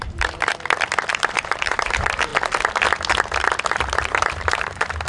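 Small audience applauding: a steady stream of many overlapping hand claps.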